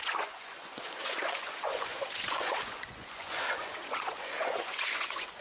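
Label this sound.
water splashing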